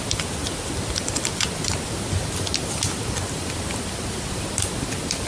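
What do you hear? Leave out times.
Small plastic Kinder Surprise toy pieces being handled and pressed together: faint scattered clicks and taps.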